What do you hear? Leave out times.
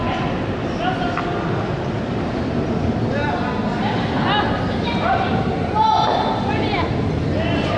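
Curling rink ambience with faint, echoing voices of players calling across the ice, a few short calls.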